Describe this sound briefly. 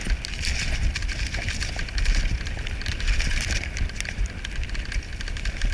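Specialized Demo 7 mountain bike rolling down a wet gravel track, heard from its handlebar camera as a deep rumble with scattered rattles.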